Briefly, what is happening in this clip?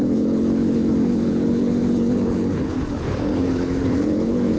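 KTM dual-sport motorcycle engine running under way on sand, its pitch rising and falling with the throttle, over a steady low rumble of wind on the microphone.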